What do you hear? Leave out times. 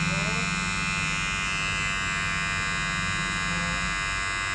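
Kemei KM-1986 electric hair clipper running with a steady buzz while a razor blade is worked against its cutting blades to clear out trapped hair.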